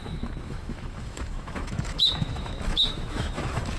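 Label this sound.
whistle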